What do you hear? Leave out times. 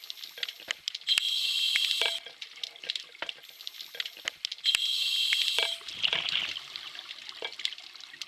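A scuba diver breathing through a regulator underwater.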